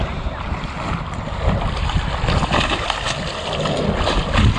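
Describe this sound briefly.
Wind buffeting the microphone over lapping shallow water.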